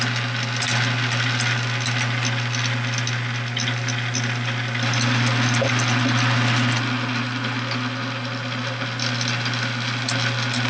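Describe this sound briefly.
Small electric motor driving a kinetic diorama's mechanism: a steady hum with light clicking and rattling from its moving parts, swelling a little now and then.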